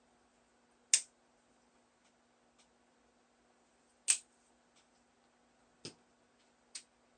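Small plastic craft-paint bottles clicking and knocking as they are handled, picked up and set down on the table. There are a few sharp, separate clicks spread over several seconds, the loudest about halfway through, over a faint steady hum.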